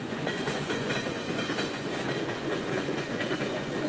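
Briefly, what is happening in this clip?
A long coal train's cars rolling by on jointed track: a steady, loud rumble of wheels on rail with the clack of wheels over rail joints.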